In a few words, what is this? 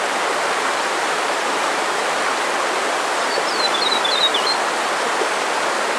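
stream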